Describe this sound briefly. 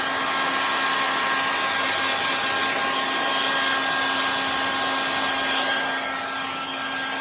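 Handheld hair dryer blowing steadily on wet hair: a rush of air over a steady motor hum.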